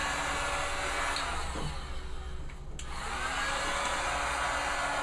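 Electric heat gun blowing steadily, a hair-dryer-like rush, as it heats a VW Caddy headlight housing to loosen the lens seal. Around the middle the rush thins and its pitch briefly dips and returns as the gun is swung.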